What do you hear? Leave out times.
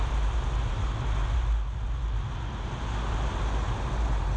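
A car driving on a wet road: a steady low rumble of wind on the microphone over tyre hiss on wet tarmac and engine noise.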